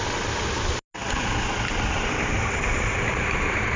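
Steady rushing background noise, broken by a brief total dropout about a second in, with a few faint clicks afterwards.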